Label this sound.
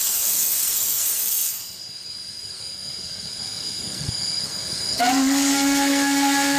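steam locomotive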